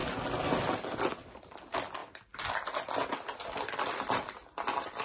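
Plastic bags and packaging rustling and crinkling as gifts are handled, with a few light taps and one sharper knock about four seconds in.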